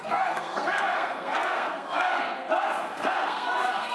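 Wrestling crowd shouting together in a repeated rhythm, about two yells a second, with a few sharp knocks among it.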